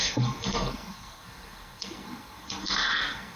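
A few faint, separate clicks of a computer mouse as cells are copied in a spreadsheet.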